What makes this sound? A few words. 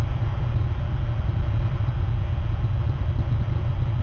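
crow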